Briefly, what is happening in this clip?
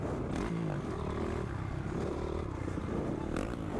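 Motocross dirt bike engine running hard on the track, its pitch rising and falling over and over as the throttle opens and closes through the corners and jumps. A few sharp clacks are heard along the way.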